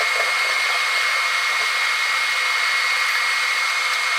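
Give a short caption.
Cab sound of a Tobu 50000-series electric train running along the line, sped up sixfold. It is a continuous high-pitched rattling hiss full of rapid clicks, with a steady thin whine running through it.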